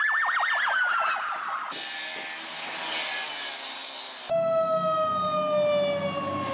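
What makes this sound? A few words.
fire truck siren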